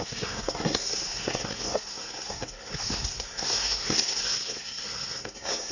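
Irregular crunching and rustling of footsteps in shallow snow, with scattered short clicks over a faint hiss.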